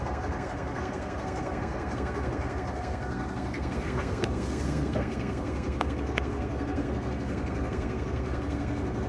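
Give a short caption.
Steady low rumble of a diesel railcar's underfloor engine and running gear, heard inside the passenger cabin as the train draws slowly into a station.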